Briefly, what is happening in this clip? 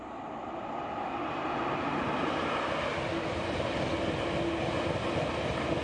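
KTX high-speed electric train passing at speed.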